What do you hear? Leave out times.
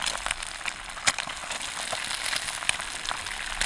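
Eggs frying in hot oil in a frying pan with pieces of meat: a dense crackling sizzle that is loudest as the eggs hit the oil.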